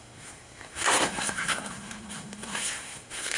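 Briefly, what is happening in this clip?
Velcro strap of a cloth upper-arm blood pressure cuff being ripped open and pressed shut as the cuff is wrapped on.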